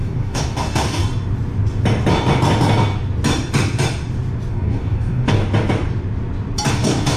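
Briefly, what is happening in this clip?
Lemon being zested on a fine hand grater: about six bursts of short rasping scrapes, over a steady low hum.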